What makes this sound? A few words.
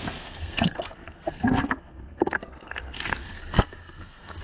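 waterfall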